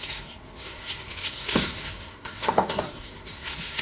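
Crinkling and crackling of a plastic mesh onion net as it is cut open with a kitchen knife and pulled apart by hand, with a few light knocks and clinks of the knife on a wooden cutting board.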